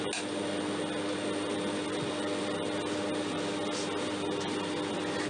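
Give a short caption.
High-voltage supply driving a Geissler tube, giving a steady electrical hum and buzz.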